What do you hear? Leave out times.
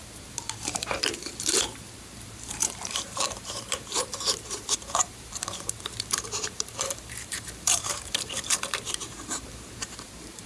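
Clear blue jelly slime squeezed out of a soft plastic cup into a glass bowl: irregular squishing, crackling and clicking as the slime and its container are handled.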